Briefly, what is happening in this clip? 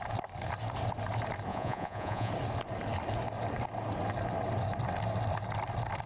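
A mountain bike ridden over a dusty dirt singletrack, heard through a bike-mounted action camera: steady wind and tyre noise with frequent small knocks and rattles as the bike jolts over the rough ground.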